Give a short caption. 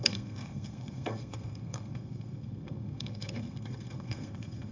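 Metal drapery pins clicking and tapping against the curtain rod's small hardware carriers as they are hooked in one by one.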